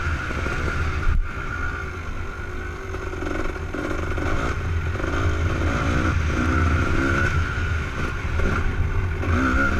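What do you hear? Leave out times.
Honda CR250R's 250cc two-stroke engine revving up and down as the bike is ridden around a motocross track, heard from the rider's onboard camera.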